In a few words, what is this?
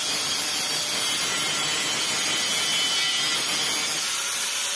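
angle grinder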